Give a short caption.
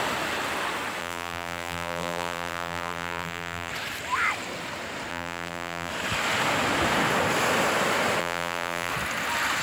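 Small North Sea waves washing in and out over a thick bed of cockle and razor shells.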